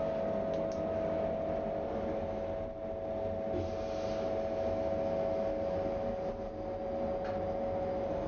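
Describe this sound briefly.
Thyssen inclined elevator car travelling downward.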